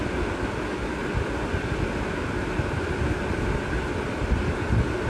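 Steady background rumble and hiss with a faint steady hum, with a few stronger low gusts near the end.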